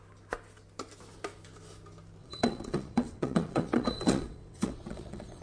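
Stainless-steel mixing bowl of a Monsieur Cuisine Smart kitchen machine being handled and set into its base with its chopping blade: a few light clicks, then a run of metallic clatter and clicks from about two and a half to four and a half seconds in, with two short high pings.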